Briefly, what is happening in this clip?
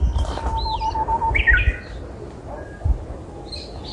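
Wild birds calling.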